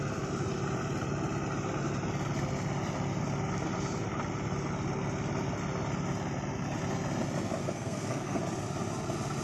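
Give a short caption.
Engine-driven corn sheller running steadily while cobs are fed into it: a loud, even drone of the small engine and threshing drum.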